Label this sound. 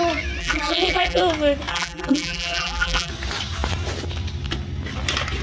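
child voice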